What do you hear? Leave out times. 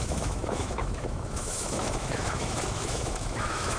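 Dirt bike engine running as the bike is ridden along a single-track trail, with wind buffeting the helmet microphone.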